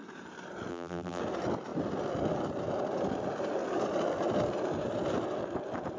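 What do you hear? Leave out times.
Hard plastic wheels of a drift trike rolling over asphalt while it is towed behind a bicycle.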